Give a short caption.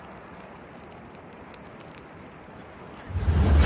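Forest fire burning: a steady rush with scattered faint crackles.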